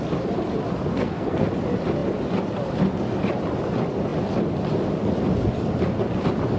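Pool water sloshing and splashing as a polar bear pushes a floating plastic toy about at the pool's edge. Frequent small splashes and knocks sound over a steady rush of water.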